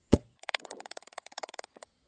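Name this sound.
knife chopping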